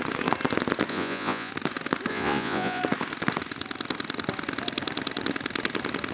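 Several paintball markers firing rapid, overlapping streams of shots: dense, continuous popping many times a second.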